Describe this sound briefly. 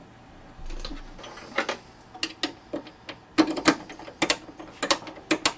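Hand tools and metal parts clicking and knocking against a Vespa scooter's steel body during hand work, in irregular taps.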